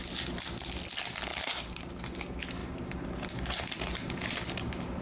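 Plastic wrapper of a Topps Star Wars trading card pack crinkling as the pack is opened by hand. The crinkling comes in repeated bursts, busiest in the first two seconds, with shorter ones later.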